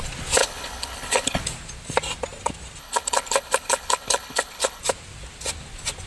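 A knife chopping carrot on a round wooden chopping board: a few separate knocks at first, then a quick, even run of about a dozen chops, roughly five a second.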